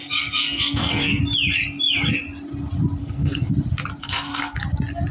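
A bird chirping: a run of quick calls about a second in, three of them sliding down in pitch, over low rumbling handling noise. A few sharp clicks follow near the end.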